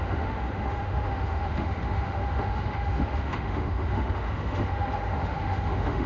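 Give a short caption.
E235-1000 series electric train running steadily at speed, heard from inside its front car. A constant low rumble carries a steady high tone, with scattered clicks of the wheels over rail joints.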